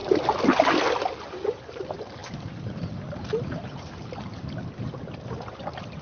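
Small waves lapping and splashing at the shoreline, with irregular gurgles and a louder burst of splashing about half a second in.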